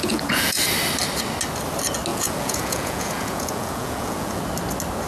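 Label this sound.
hand tools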